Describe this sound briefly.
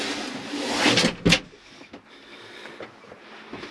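Hinged 3/4-inch plywood bench top being lowered.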